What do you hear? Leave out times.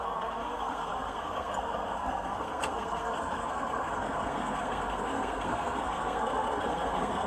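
Distant SD70MAC diesel-electric locomotive approaching at the head of a freight train, its engine a steady drone that grows gradually louder as it nears.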